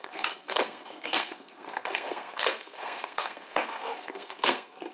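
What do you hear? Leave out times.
A cardboard mailer box being torn open by hand along its perforated tear strip, the flaps pulled back: irregular crackling and rustling of cardboard with a scatter of sharp snaps.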